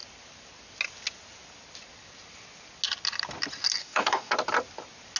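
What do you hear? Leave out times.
Metallic clicks and clacks from handling a Remington 760 pump-action .30-06 rifle.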